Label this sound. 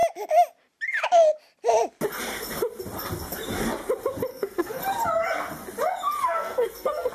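dog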